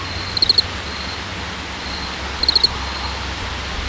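Insect chirping outdoors: a short quick group of about four high chirps roughly every two seconds, over the steady hiss and low hum of a trail camera's recording.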